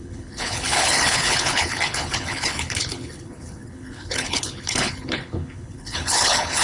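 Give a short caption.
Handling noise.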